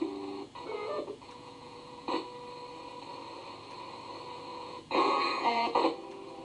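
Spirit box sweeping through radio stations: steady static hiss broken by short, chopped snatches of broadcast sound, with a louder cluster of fragments about five seconds in.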